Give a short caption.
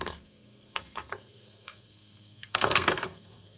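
Hand tools, a hot glue gun and a utility knife, being set down and handled on a wooden butcher-block tabletop: four short clusters of knocks and clatters.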